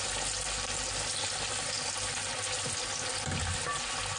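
Oil in a stainless-steel pot bubbling and sizzling steadily as breaded chicken deep-fries. About three and a half seconds in comes a clunk of metal as a mesh strainer is set on the pot, with a lighter knock just after.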